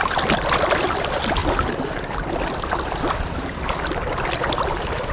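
Small motorized fishing boat under way: its engine runs steadily beneath a constant wash of water noise with frequent small splashes.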